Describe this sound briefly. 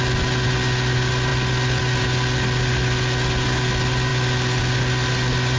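Outboard motor, freshly tuned with new spark plugs, running at a steady cruising speed: an unbroken low drone under an even hiss of wind and water.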